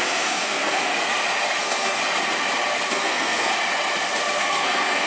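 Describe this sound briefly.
A level-crossing bell dings steadily while an electric train runs past with a whine.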